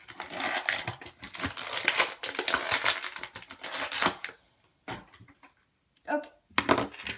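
Plastic toy packaging crinkling and crackling as tiny plastic toy weapons are popped free, ending in a sharp snap; then a few separate clicks and a knock on the table.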